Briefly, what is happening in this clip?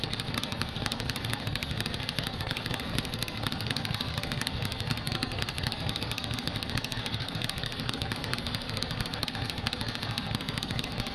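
Speed bag being punched in a fast, steady, unbroken rattle, the leather bag rebounding off its wooden board between blows.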